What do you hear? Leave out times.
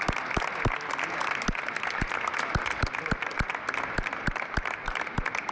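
Audience applauding, with individual sharp claps close by standing out from the dense clapping.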